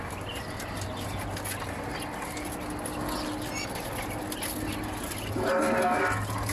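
A goat bleats once, loudly and briefly, about five seconds in, over a steady low hum and faint farmyard background with a small chirp a little earlier.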